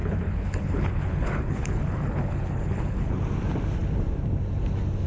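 Fishing boat's engine running under way, with strong wind buffeting the microphone and water rushing past the hull.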